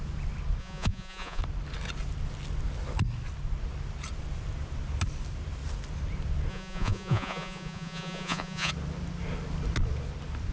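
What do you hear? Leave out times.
A hand tool chopping.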